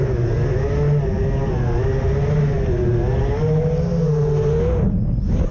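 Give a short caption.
FPV quadcopter's brushless motors and propellers buzzing, the pitch wavering up and down with the throttle.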